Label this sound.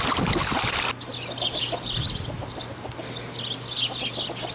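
duck splashing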